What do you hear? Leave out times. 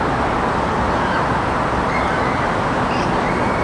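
Steady outdoor background noise with no clear source, a constant hiss-and-rumble, with a few faint short bird chirps over it.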